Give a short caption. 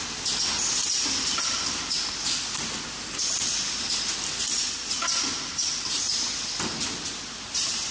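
Automatic bottle-filling line running, with repeated sharp clacks and knocks from the filling heads and plastic bottles on the conveyor.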